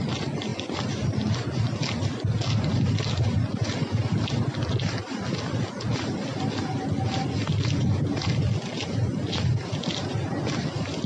Křižovnické nám., Praha-Staré Město, Česko - Silence in hard time in Prague.
Quiet Prague in hard time, the time with the coronavirus. Person and Prague. Nobody will hear the same silent in one of the most busy place in Prague in future.